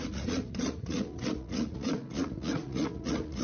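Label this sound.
hoof rasp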